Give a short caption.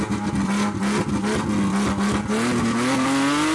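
Isuzu Trooper's engine being revved.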